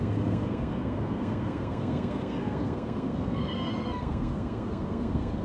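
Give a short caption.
Kittens meowing.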